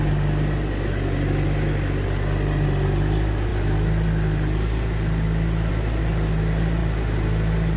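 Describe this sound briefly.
Log skidder's diesel engine running steadily as the machine drives, heard from the operator's seat.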